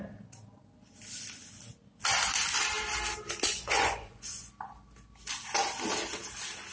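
Kitchen knife slicing through a stack of folded dong leaves on a plastic cutting board, with crisp leaf rustling: several separate cutting and handling strokes, the loudest about two seconds in.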